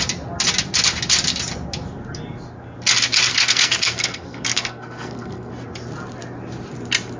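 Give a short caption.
Silicone spatula scraping and tapping on a foil-lined baking pan, with the foil crinkling, as thick chocolate batter is dropped in and spread.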